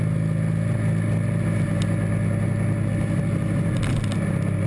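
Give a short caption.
ATV engine running under way.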